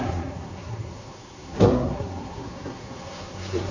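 Elevator car doors shutting with a single thump about two seconds in, over a steady low hum in the car.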